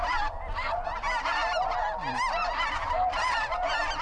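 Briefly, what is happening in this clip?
A large flock of snow geese calling overhead: a dense, unbroken chorus of many overlapping honking calls.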